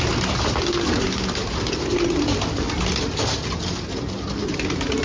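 A flock of domestic pigeons cooing, several soft low coos repeating, with scattered small clicks and the flutter of wings among the birds.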